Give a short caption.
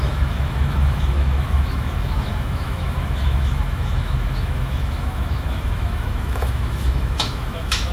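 A single shot from a Cometa Orion bullpup 5.5 mm (.22) regulated PCP air rifle.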